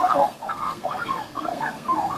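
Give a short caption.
Young Australian magpie warbling.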